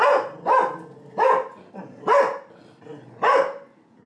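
Beagle barking five times in loud, separate barks at uneven intervals: fearful alarm barks at a balloon that has frightened her.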